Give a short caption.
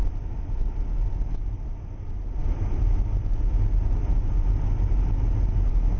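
Inside a moving car.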